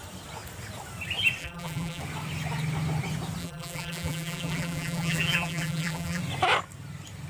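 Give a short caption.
A hen scratching through dry leaf litter, with her chicks peeping and dry leaves and twigs rustling and crackling.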